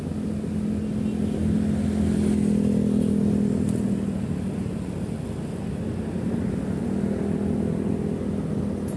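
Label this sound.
motorcycle engine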